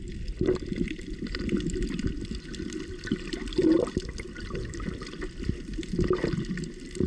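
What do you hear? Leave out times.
Muffled water noise heard through a submerged camera.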